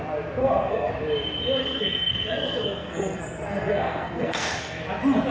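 Men's voices talking indistinctly, with one sharp slap about four and a half seconds in.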